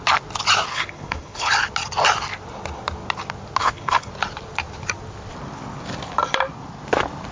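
A spork stirring and scraping a thick creamy sauce in a wooden bowl: a quick run of short clicks and scrapes for about five seconds, then quieter, with a sharp double click about six and a half seconds in.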